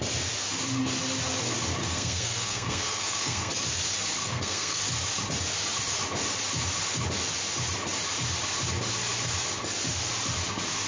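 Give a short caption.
Wagner 321 airless paint sprayer running.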